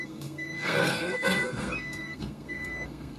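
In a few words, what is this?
car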